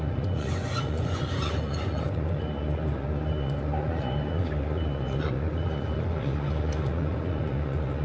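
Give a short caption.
Steady low rumble of river water running out below a dam.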